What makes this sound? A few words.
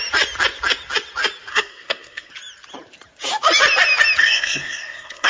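laughter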